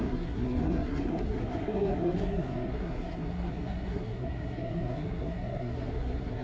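Cabin noise of a CAF Tung Chung line metro train running: steady rumble with a motor whine that slowly falls in pitch as the train slows toward a station.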